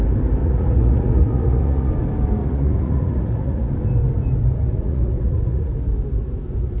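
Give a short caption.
Road and tyre rumble inside the cabin of a Mazda RX-8 converted to a Nissan Leaf electric motor.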